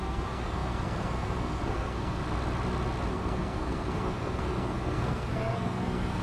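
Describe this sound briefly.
AutoGyro MTOsport gyroplane's engine running steadily as it taxis, heard loud from the open cockpit.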